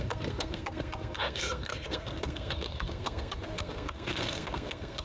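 Close-up chewing and lip smacking while eating cooked crab: a rapid, irregular string of sharp clicks.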